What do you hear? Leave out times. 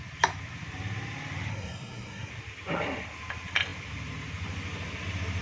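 Parts of a submersible pump being assembled on the pump shaft.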